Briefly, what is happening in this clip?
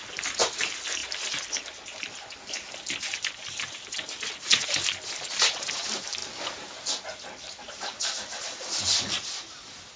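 Pug puppies scrabbling about on a plush dog bed and spread newspaper: many small, scattered rustles and scratches.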